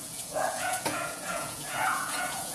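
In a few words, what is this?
dog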